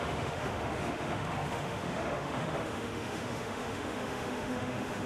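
Steady rush of wind and choppy sea heard from aboard a moving boat, with the boat's engine running underneath; a low engine hum comes through more clearly near the end.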